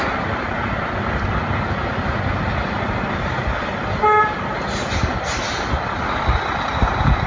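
Tractor-trailer running at a distance with a steady low rumble. A single short horn toot sounds about halfway through, followed by a couple of brief hisses.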